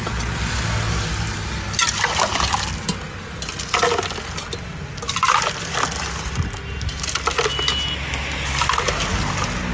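Lemon soda being poured from a height between stainless steel pots, liquid splashing, with several sharp clinks of the steel vessels.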